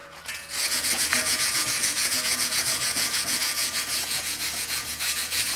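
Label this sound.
wire brush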